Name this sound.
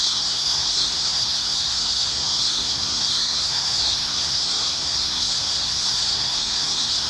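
insects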